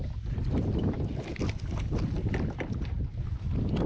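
Wet nylon trammel net being hauled by hand over the side of a small boat, with many short, scattered rustles and splashes as it comes aboard. Wind buffets the microphone with a steady low rumble.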